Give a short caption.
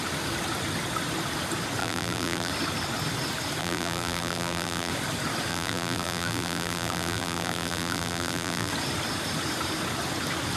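Shallow river water running steadily among boulders, a constant even rushing.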